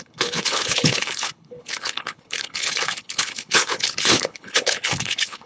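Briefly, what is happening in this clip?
Foil trading-card pack wrappers crinkling and tearing as packs are ripped open, a steady run of sharp crackling rustles with brief pauses.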